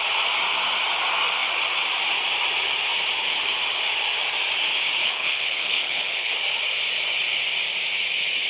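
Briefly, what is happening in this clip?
A dense, steady chorus of summer cicadas: a shrill high hiss with a fast pulsing throb.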